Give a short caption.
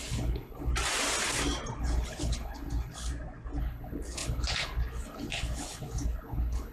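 A vinyl record being slid out of its cardboard album jacket and paper inner sleeve and handled, heard as several rustling scrapes and a few light knocks over a low steady hum.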